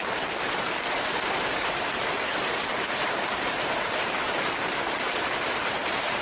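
Steady rainfall: an even hiss of rain with many small drop hits ticking through it.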